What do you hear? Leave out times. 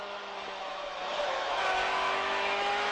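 Honda B16A four-cylinder engine of a Civic rally car pulling hard under full throttle, heard from inside the cabin, its pitch shifting with gear changes and throttle.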